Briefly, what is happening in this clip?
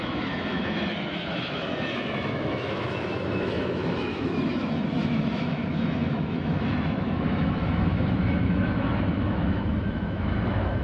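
Airbus A320 airliner's jet engines at takeoff thrust: a loud, steady roar with a high whine as it runs down the runway, lifts off and climbs out.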